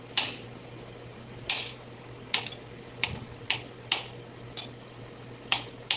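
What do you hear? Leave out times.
A kitchen knife chopping squash on a cutting board.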